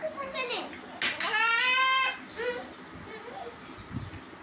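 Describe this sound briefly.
A small child's voice: a few short babbled sounds.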